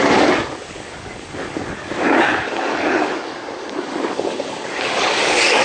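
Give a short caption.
Wind rushing over the microphone while skiing downhill.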